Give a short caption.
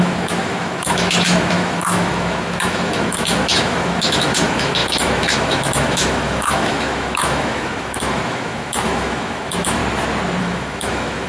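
Computer mouse and keyboard clicks, irregular and sharp, dozens of them, some in quick pairs, over a faint low hum.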